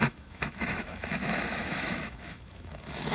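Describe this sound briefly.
Cutting and scraping at the tape of a cardboard mailer box with a knife: a stretch of scraping and rustling, with a few sharp knocks on the cardboard.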